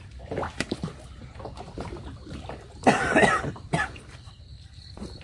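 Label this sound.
cough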